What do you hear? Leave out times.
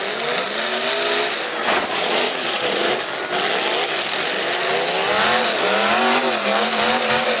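Several full-size demolition derby cars' engines revving hard at once, pitch rising and falling again and again as the cars push and ram each other, over a steady wash of noise.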